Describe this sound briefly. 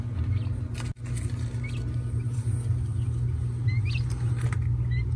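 Day-old quail chicks giving faint, short rising peeps, about half a dozen scattered through, with a few soft taps, over a steady low hum.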